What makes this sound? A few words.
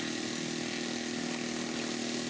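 model airplane engine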